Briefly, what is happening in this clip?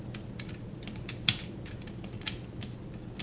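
Scattered small clicks and taps of carbon-fibre drone frame parts and small screws being handled, and a hex screwdriver turning a screw into a frame standoff.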